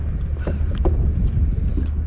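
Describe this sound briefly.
Boat engine running with a steady low rumble, with a few light clicks and knocks over it.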